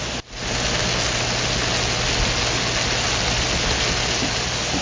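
Ground beef, onion and mixed vegetables sizzling steadily in a skillet, an even hiss. The sound drops out for a moment about half a second in.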